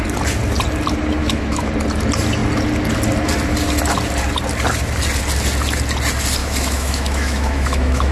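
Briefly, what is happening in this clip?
Two Shetland sheepdogs lapping water from a plastic bowl: a rapid, irregular run of small wet clicks and splashes from their tongues.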